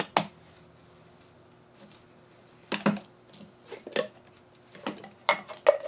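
Short, sharp hard-plastic clicks and knocks from a plastic microwave egg cooker-peeler as its locking lid is twisted open and lifted off: two clicks at the start, a cluster about three seconds in, and several more near the end.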